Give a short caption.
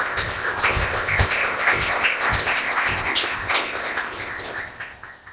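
Church audience applauding.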